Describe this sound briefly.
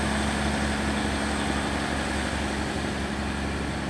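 Class 150 Sprinter diesel multiple unit pulling away from the station.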